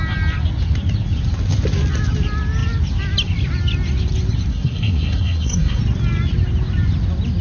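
Chickens clucking in short repeated calls, with higher chirps mixed in, over a steady low rumble.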